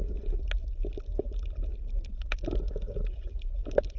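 Water bubbling and gurgling, with many small irregular pops and clicks.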